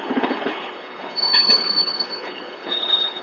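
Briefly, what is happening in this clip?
Train rolling past, its steel wheels clicking over rail joints.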